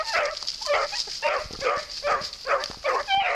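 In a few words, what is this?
puppy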